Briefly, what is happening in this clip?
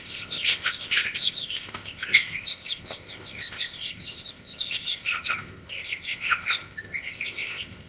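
A flock of young mixed-breed chicks peeping constantly, many short, high, downward-sliding peeps overlapping one another.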